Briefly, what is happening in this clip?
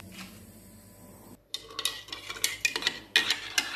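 A metal spoon stirring a drink in a ceramic mug.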